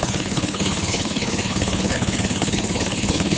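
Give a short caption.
Small petrol engine of a wooden boat running steadily under way, a fast, even pulsing hum.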